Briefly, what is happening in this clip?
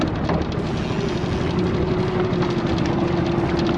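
Small outboard motor running steadily.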